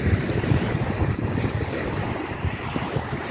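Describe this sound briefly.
Small waves lapping and breaking on a sandy beach in a light breeze.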